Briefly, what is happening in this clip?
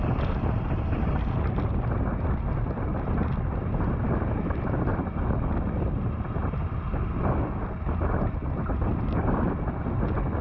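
Steady wind rush buffeting an action camera's microphone on a bicycle ridden at racing speed, a dense low rumble.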